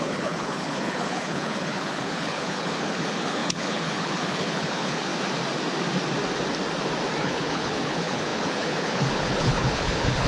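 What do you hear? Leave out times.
Waterfall and shallow rapids rushing over rock ledges: a steady hiss of running water.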